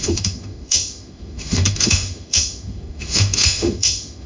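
Sharp metallic clicks from the action of an unloaded Uberti-made Model 1873 single-action .357 Magnum revolver as its cylinder and ejector are worked by hand, coming singly and in small clusters about every half second to a second. The action runs smoothly, with no hangups.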